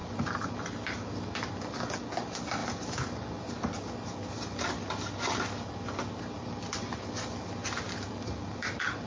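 Scattered light clicks and taps, irregularly spaced, with a louder double click near the end.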